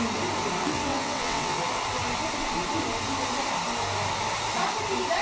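Hair dryer blowing steadily in a salon, a continuous airy whir with a faint steady hum in it.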